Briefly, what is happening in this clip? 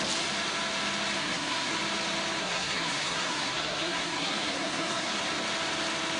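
Hyundai HX210AL excavator engine running steadily.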